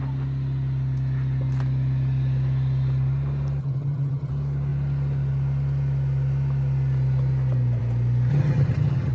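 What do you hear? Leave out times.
Jeep Wrangler engine running at low, steady revs as it crawls up a rock ledge, the note shifting slightly a few times with small throttle changes.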